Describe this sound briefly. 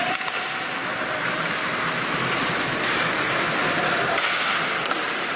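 Live ice hockey play in an indoor rink: a steady hiss of skates on the ice, with sharp clacks of sticks striking the puck and each other scattered through it, about five in all.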